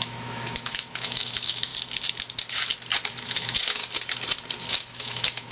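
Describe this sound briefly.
The wrapper of a retail pack of baseball cards being torn open, a dense run of quick crinkling, crackling rustles.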